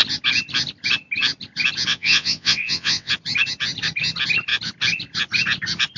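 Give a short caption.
Bulbuls chattering: a bird-trapping lure recording of sooty-headed bulbul calls mixed with ruby-throated (golden) bulbul calls, a dense run of rapid, repeated chirps.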